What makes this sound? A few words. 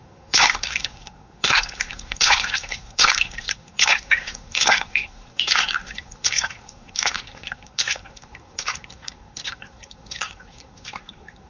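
footsteps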